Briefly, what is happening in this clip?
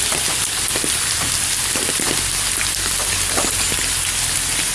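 Steady rain falling: a constant hiss with many separate drops ticking, over a low rumble underneath.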